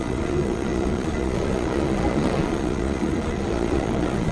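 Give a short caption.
Steelmaster H-330HA twin-column bandsaw running steadily in its automatic cycle: the blade and drive running while the saw head feeds down slowly.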